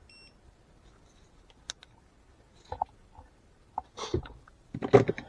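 Klein non-contact voltage tester giving two short, high-pitched beeps, followed by a few sharp clicks and the rustle of tools being handled and set down.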